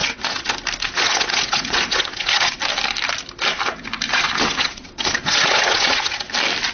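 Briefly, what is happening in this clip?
Plastic wrapper of a Nestlé Nuts chocolate bar being handled and torn open by hand.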